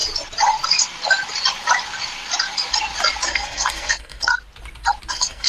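Small servo-driven biped robot walking: an irregular patter of light clicks and short high whirs, several a second, from its servos and feet.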